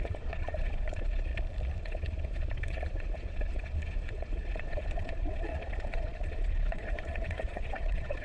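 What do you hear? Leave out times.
Underwater ambience heard through a submerged camera: a steady muffled water rush with a low rumble and scattered faint clicks and crackles.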